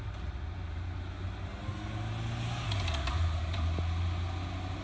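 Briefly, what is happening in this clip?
2008 Yamaha FJR1300 motorcycle engine, an inline-four, first heard running on the road. After a short break it runs on a shop lift, revved up and down repeatedly during an engine and transmission check.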